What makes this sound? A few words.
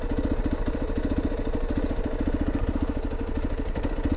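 motorcycle engine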